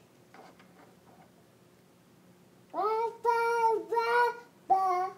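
Toddler singing about four drawn-out, steady-pitched notes without clear words, starting about halfway through after a near-silent pause.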